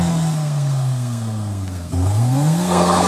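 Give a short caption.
BMW E36 3 Series sedan's engine revving hard as it drifts on gravel. The revs climb.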